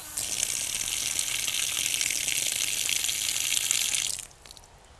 Sound effects > Objects / House appliances
Hose being turned on with hum from the pressure.